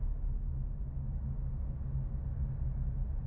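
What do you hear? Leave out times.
Steady low rumble of a car driving at highway speed.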